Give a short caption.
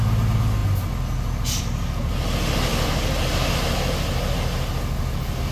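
Dump truck tipping a load of earth and stones.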